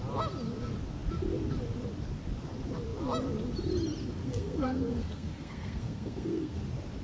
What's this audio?
Soundscapes > Nature
Ambisonics Field Recording converted to B-Format. Information about Microphone and Recording Location in the title.